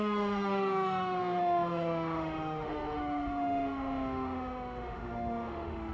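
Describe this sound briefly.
Electromechanical outdoor warning siren, which the uploader takes for a Federal Signal Model 2, sounding a steady alert tone.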